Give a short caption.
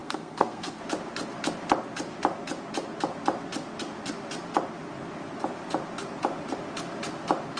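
Misono 440 chef's knife rapidly julienning a white vegetable.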